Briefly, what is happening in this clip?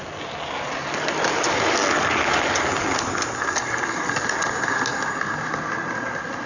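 HO-scale model train (Kato EF81 electric locomotive with a Suhafu 42 coach) running on Unitrack. Sharp clicks from the wheels over rail joints and points come first.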